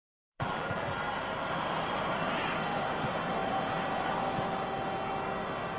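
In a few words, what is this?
crowd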